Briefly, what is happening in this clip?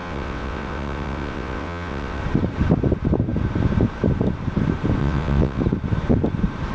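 A steady mechanical hum, like an idling engine, runs throughout.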